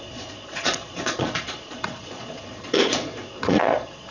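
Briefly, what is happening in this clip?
Cat pawing and clawing at a toy hanging from a sisal scratching post on a wooden base, making scattered rustles and light knocks.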